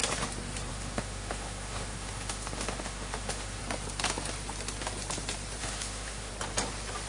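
Excavator engine running steadily while its bucket rips into a beaver dam of packed sticks and mud, with repeated sharp cracks and snaps of branches breaking. Water rushes through the breach underneath.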